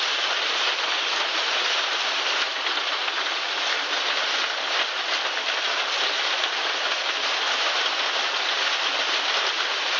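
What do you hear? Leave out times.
Heavy downpour with hail beating down on a garden: a dense, steady hiss.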